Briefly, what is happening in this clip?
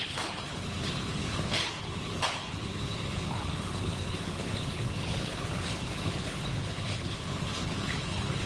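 Steady hiss and hum of an old analog film or tape soundtrack, with a few faint whining tones held throughout.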